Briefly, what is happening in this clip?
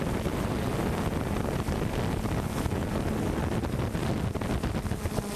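Steady whir of a multirotor drone's motors and propellers, heard through its onboard camera, with wind buffeting the microphone.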